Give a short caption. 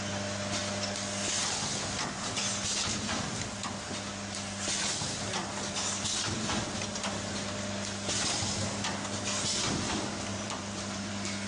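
Cup filling and sealing machine running its cycle.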